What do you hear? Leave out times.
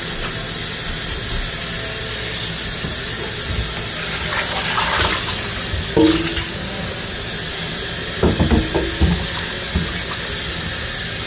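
Kitchen faucet running steadily into a sink filling with soapy water.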